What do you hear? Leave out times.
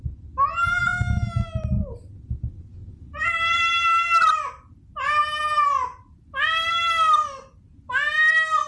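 A tomcat in heat giving its mating call.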